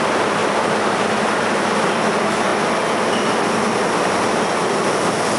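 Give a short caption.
New York City subway train of R32 cars running alongside the platform: a steady, loud rumble of steel wheels on the rails.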